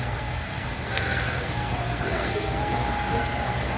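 Steady low outdoor background rumble with a faint thin tone in the later part. The putter's strike on the ball is not clearly heard.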